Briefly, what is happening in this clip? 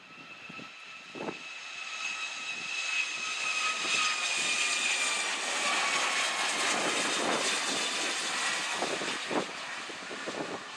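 Twin-engine jet airliner's turbofan engines running.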